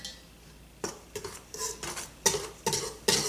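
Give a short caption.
Wire whisk beating dry ingredients in a stainless steel mixing bowl.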